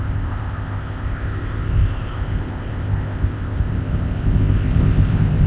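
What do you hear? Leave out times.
Busy city street ambience.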